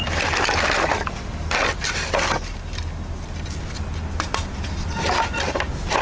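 Sawn wooden planks being handled on a pile. About half a second in there is a rustling scrape, then several short sharp wooden knocks and clatters as boards are lifted and knock against the stack.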